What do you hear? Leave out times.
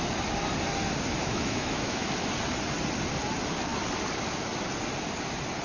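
Surf breaking on a sandy beach and washing up the shore.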